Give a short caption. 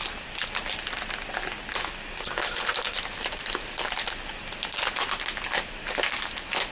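Plastic snack packet crinkling and crackling in the hands in irregular bursts as it is struggled open.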